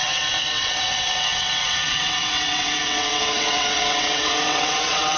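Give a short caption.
Handheld angle grinder cutting the edge of a ceramic floor tile: a steady grinding hiss over the motor's whine, which slides down in pitch as the blade is pressed into the tile. The cut runs in two long passes.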